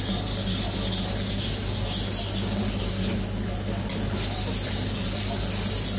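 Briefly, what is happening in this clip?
Steel knife blade scraping back and forth on a wet Naniwa Aotoshi 2000-grit water stone.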